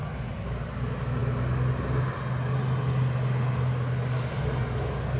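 Low, steady engine drone of a motor vehicle, growing a little louder about a second in.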